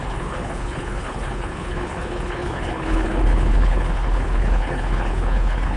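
Class 158 diesel multiple unit's engines idling at the platform: a steady low rumble with faint steady tones that grows louder about two and a half seconds in.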